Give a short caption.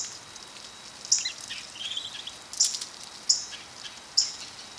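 Black-bellied whistling duck ducklings peeping.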